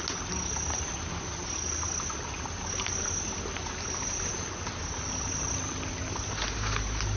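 Rainforest insects chirring steadily at a high pitch, one of them in a pulsed call repeating about once a second. A few sharp clicks from the trap's sticks and string being handled stand out, the loudest under half a second in.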